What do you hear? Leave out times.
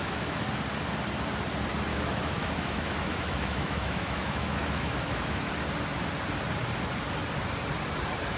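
City street traffic: a steady low rumble of passing cars.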